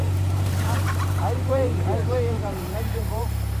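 A flock of gamefowl chickens clucking and calling, many short rising-and-falling calls over one another, over a steady low engine hum that drops in pitch a little under three seconds in.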